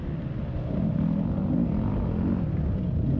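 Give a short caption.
Dirt bike engine revving up and down over and over as the rider opens and closes the throttle.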